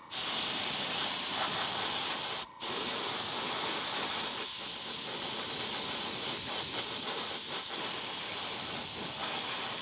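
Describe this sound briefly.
Gravity-feed airbrush spraying a light dusting of paint.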